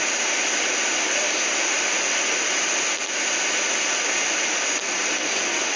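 Steady rush of air streaming past a glider's canopy, heard inside the cockpit as an even hiss, with a faint click about five seconds in.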